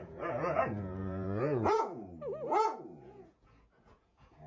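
Husky vocalising in a run of drawn-out calls that slide up and down in pitch, dying down after about three and a half seconds.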